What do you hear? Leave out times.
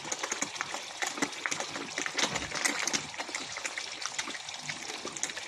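A crowd of koi thrashing and splashing at the water's surface as they feed, with many quick irregular splashes and smacks of mouths and fins over a constant wash of churned water.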